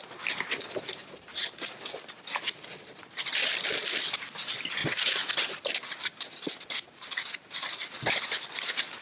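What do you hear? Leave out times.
Plastic cling wrap crinkling and rustling as it is handled, in irregular bursts with scattered light knocks.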